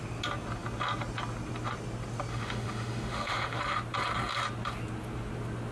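Threaded half-inch metal pipe fittings being screwed together by hand: a string of metallic clicks and short scraping rattles, busiest between about three and a half and five seconds in. A steady low hum runs underneath.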